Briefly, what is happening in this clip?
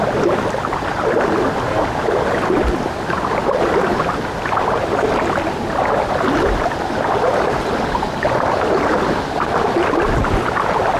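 Shallow stream water rippling and lapping steadily, full of small irregular splashes and trickles.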